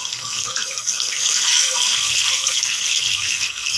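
Yellow broth poured in a steady stream from a bowl into an aluminium pot of masala gravy.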